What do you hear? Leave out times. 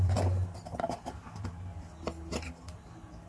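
A thin knife blade scraping and clicking as it pries the aluminium LED board out of a plastic LED bulb housing.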